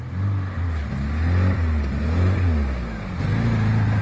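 Lada Niva 4x4's engine revving up and down several times as it drives over a rough dirt track, then pulling steadily and louder from about three and a half seconds in.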